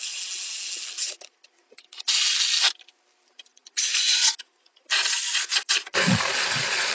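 Milwaukee cordless electric ratchet whirring in several short runs, stopping and starting, as it drives bolts snug into the aluminium engine parts.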